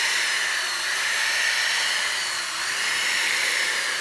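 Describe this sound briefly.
Electric drill running without a break, spinning a bent nail as a paddle to stir paint in a plastic bucket.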